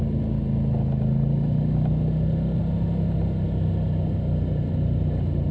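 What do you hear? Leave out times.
ATV engine running steadily while riding a dirt trail at low speed, its pitch rising and falling a little with the throttle.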